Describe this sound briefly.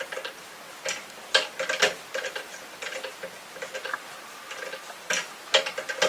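Handmade wooden kinetic sculpture spinning and swinging on its pivots, its arms and rotors giving off an uneven run of light clicks and knocks with a faint ringing under them. It starts abruptly as the sculpture is set going.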